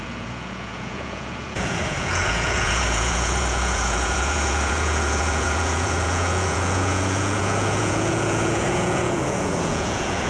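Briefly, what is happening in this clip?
First-gen Dodge Cummins diesel truck pulling away and accelerating. The engine note climbs and drops back several times as it goes up through the gears.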